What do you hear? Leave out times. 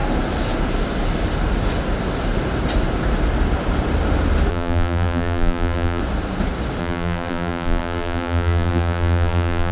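Hong Kong double-decker tram heard from the upper deck: steady running and street noise.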